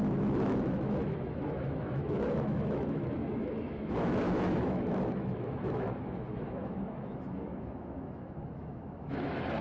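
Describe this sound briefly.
Twin-engine F-15 fighter jets passing at high power in loud jet noise, broken by abrupt cuts.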